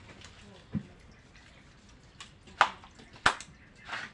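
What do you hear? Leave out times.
Bathing with soap: hands scrubbing lather over skin and hair, with water dripping and a few sharp knocks.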